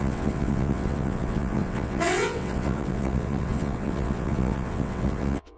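Road noise of a moving vehicle, with low rumble and rushing, and a short horn toot a little over one and a half seconds in; the noise stops abruptly near the end.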